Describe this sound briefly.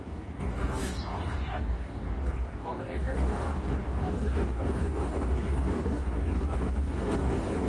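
Hankyu electric train running through an underground tunnel, heard from inside the front car: a steady deep rumble of wheels on rail.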